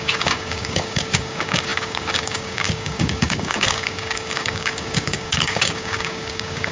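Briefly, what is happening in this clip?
Pinking shears cutting through the edge of folded origami paper in many short snips, each close of the metal zigzag blades giving a sharp click at an irregular pace.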